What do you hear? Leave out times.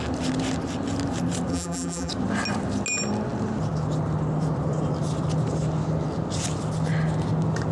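Scattered light clinks and taps as a new steel exhaust pipe and its rubber hanger insulators are handled and fitted onto the pipe's hanger rods.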